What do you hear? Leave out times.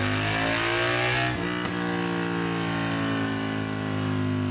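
Yamaha V-Max 1700's V4 engine through Delkevic Mini slip-on silencers, revving and accelerating with the pitch climbing and falling several times, with breaks between runs.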